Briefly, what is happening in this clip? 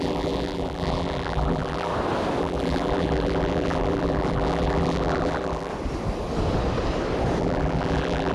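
Small ocean waves breaking and washing up a sandy beach, with wind buffeting the microphone.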